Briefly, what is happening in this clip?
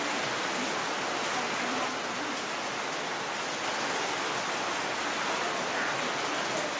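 Steady rain falling on leafy plants, an even hiss that holds at the same level throughout.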